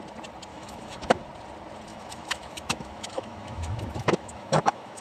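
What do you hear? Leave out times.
Metal grommet curtain rings and rod clicking and clinking as curtains are hung and pulled along the rod on its wooden holders.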